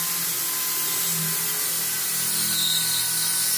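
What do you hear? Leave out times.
Corded electric drill running in rotary mode with the hammer action off, its bit grinding a hole through a ceramic wall tile.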